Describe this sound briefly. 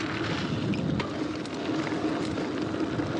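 Mountain bike rolling along a dirt trail, heard from a chest-mounted camera: steady tyre and wind noise with scattered clicks and rattles from the bike.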